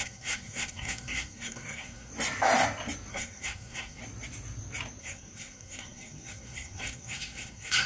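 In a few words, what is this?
marker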